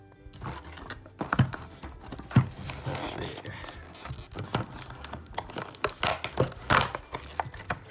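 Stiff clear plastic blister packaging crinkling and crackling in the hands as it is worked open, with many irregular snaps and crackles throughout.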